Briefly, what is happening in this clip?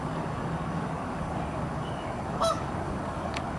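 Canada geese honking.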